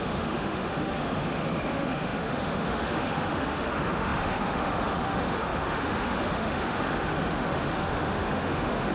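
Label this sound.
jet engine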